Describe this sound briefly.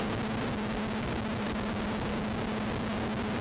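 Multirotor drone's electric motors and propellers running steadily in flight, a loud, even buzzing hum heard from the camera mounted on the airframe, with air rushing past.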